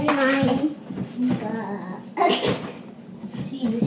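A child's high-pitched voice, wordless and indistinct, with a short breathy burst about two and a half seconds in.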